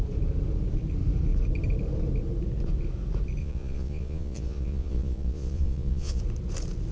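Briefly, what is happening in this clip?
Wind buffeting a moving camera's microphone: a steady low rumble.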